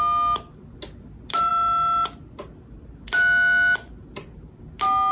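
Four DTMF keypad tones sent from a Baofeng BF-F8HP handheld radio while transmitting, each a steady two-note beep with a second or so between them and short clicks in the gaps; the last is held longer. Their pitches match the digits 1, 2, 3 and 4, and tone 4 is the code that switches channel 4 of the DTMF relay the lamp is wired to.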